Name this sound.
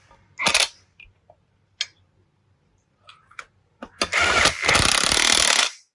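power driver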